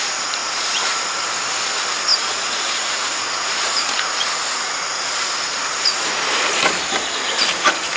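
Steady high background hum of insects, with a few faint short high chirps. A few light knocks near the end.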